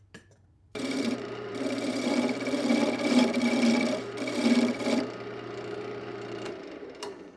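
Wood lathe spinning a wooden stool-leg blank while a hand-held turning tool cuts it from octagonal to round. The cutting noise starts suddenly about half a second in, rises and falls with the strokes of the tool, and dies away near the end.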